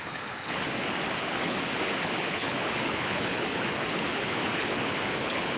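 A steady, even hiss with one faint tick about two and a half seconds in.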